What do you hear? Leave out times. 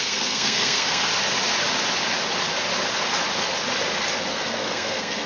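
Hot brewing water at about 180°F gushing in a steady, heavy pour from a tipped stainless-steel kettle into the mash tun, filling it for the mash. The pour starts suddenly and runs on without a break.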